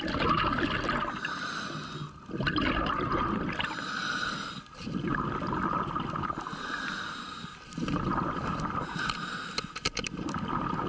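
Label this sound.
scuba regulator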